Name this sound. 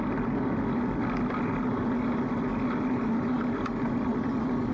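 bicycle ride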